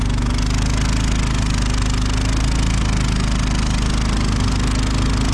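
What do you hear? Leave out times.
Small gasoline engine of a tracked motorized sled running steadily under load as it pulls through deep snow.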